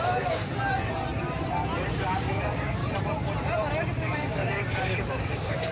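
Busy street-market hubbub: several voices talking at once over a steady low rumble of traffic.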